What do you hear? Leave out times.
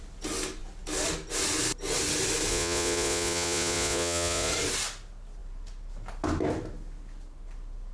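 Cordless drill boring into a wooden rod: a few short spins.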